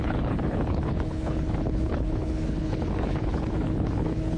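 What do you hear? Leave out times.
Motorboat under way: its engine running at a steady pitch, with wind buffeting the microphone.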